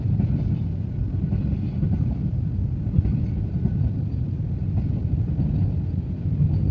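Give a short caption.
Freight train wagons loaded with shipping containers rolling past, a steady low rumble.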